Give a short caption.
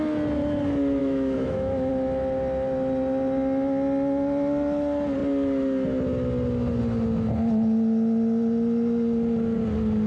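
Yamaha R6 inline-four running through a LeoVince full exhaust system while being ridden.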